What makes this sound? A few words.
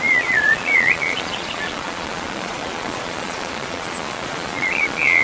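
bird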